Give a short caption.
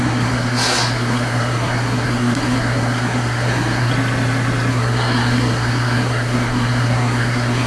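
Steady low electrical hum of reef aquarium pumps.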